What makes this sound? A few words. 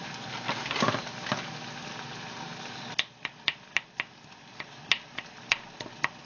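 knife chopping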